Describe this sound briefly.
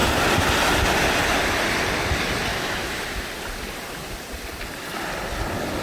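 Small waves breaking on a sandy beach and washing up the shore.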